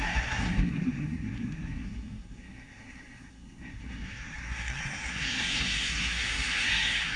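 Wind rushing over a pilot-mounted camera microphone in paraglider flight, a deep rumble with hiss. It eases off after about a second, is quietest in the middle, then builds again.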